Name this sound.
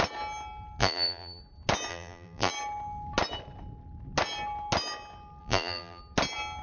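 pistol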